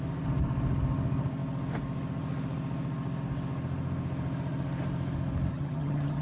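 Fishing boat's engine running steadily, a low even drone, with a single knock a little under half a second in.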